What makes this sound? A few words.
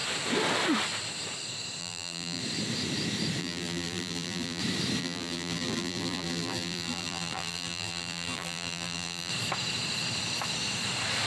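cricket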